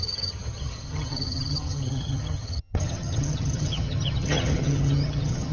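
High insect-like trills and chirps repeating over a steady low rumble, with a short dropout about halfway through.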